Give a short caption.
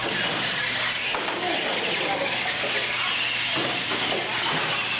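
Radio-controlled monster trucks running: the steady whirring and gear chatter of their electric motors and gearboxes as they drive the course.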